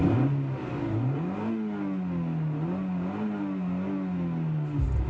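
Car engine accelerating hard at high revs: its pitch climbs over the first couple of seconds, then holds high with small rises and dips, and changes abruptly about five seconds in.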